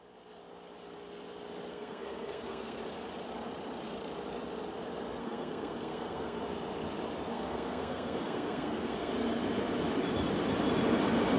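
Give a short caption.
DB class 115 electric locomotive hauling two ICE intermediate cars past at speed.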